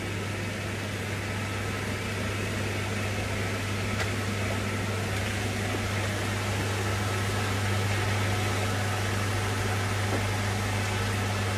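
A small electric motor running with a steady low hum and a hiss over it.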